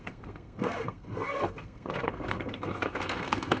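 Zip on the clear plastic cover of a mini greenhouse being pulled open by hand, in several drags: two short ones about a second in, then a longer, nearly continuous run through the second half.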